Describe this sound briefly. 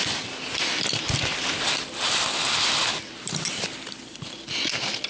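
Close handling noise from hands on LEGO pieces and a handheld camera: irregular rustling and swishing with scattered light plastic clicks and knocks.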